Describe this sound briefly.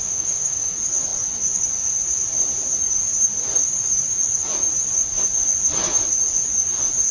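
Night insect chorus: a steady, high-pitched trill of crickets.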